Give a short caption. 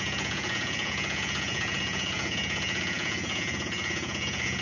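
Truck-mounted borewell drilling rig drilling rock, a loud rapid hammering with a rush of compressed air blowing dust and cuttings out of the borehole.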